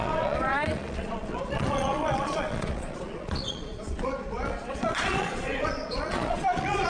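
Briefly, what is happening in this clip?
Basketball being dribbled and bouncing on a hardwood gym floor in irregular thuds during a pickup game, with players' shouts and chatter ringing in the large hall.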